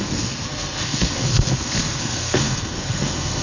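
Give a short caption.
Scattered light knocks and rustling in a small room.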